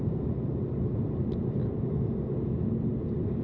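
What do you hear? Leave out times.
Loaded heavy truck driving, heard from inside the cab.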